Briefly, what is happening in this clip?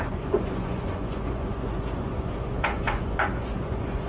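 Marker writing on a whiteboard: short strokes in small groups, about seven in all, over a faint steady hum.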